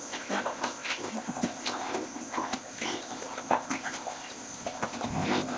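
Asian elephants rummaging with their trunks through food in plastic baskets: irregular rustling and knocking of food and basket.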